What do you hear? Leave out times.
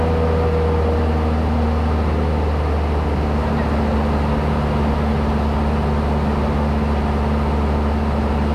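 Cessna light aircraft's engine and propeller droning steadily inside the cabin, a loud low hum with a few steady tones.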